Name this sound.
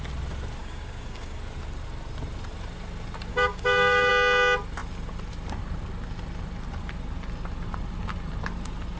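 car horn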